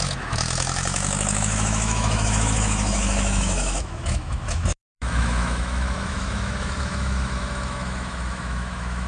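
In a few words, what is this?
tractor engine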